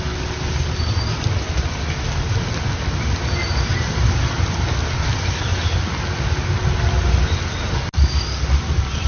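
Rural outdoor ambience: a steady low rumble with a few short, high bird chirps scattered through.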